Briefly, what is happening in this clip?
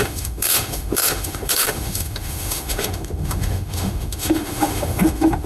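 Hand ratchet clicking as small Torx screws are undone.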